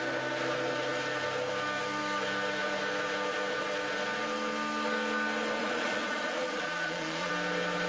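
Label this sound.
CNC router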